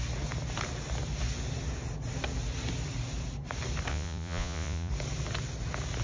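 A cloth rubbed and smoothed over PET transfer film lying on a T-shirt: a soft, scratchy rubbing with scattered small ticks and crinkles from the film.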